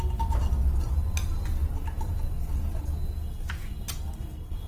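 A metal spoon clicking and scraping against a steel bowl as solid ghee is scooped out into a nonstick pan: a few scattered short clicks over a steady low rumble.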